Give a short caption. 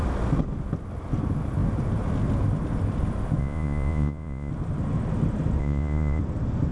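Cockpit noise of a Diamond DA62 on its landing rollout.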